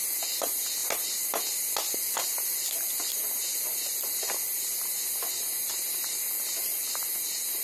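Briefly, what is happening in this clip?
A machete blade chopping and shaving a wooden stake: sharp, short knocks in irregular runs.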